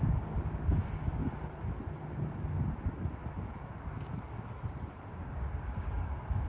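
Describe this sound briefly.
Wind buffeting the microphone, an uneven low rumble that comes and goes in gusts over the steady background noise of an open parking lot.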